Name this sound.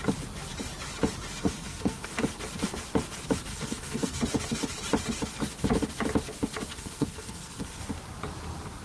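steel wool scrubbing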